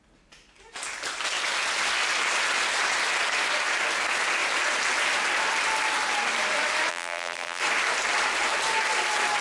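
Audience applause, starting suddenly about a second in and holding steady and loud.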